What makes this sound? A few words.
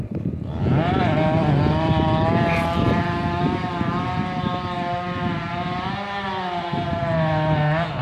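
chainsaw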